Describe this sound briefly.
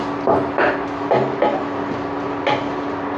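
Wooden spatula knocking and scraping against a nonstick cooking pot while sautéing onions and spices, about six sharp taps at uneven intervals over a steady low hum.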